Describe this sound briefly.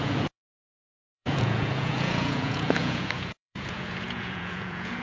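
Street traffic noise, with a motor vehicle's engine running close by as a low steady hum.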